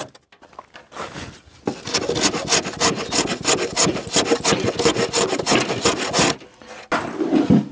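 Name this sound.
hand saw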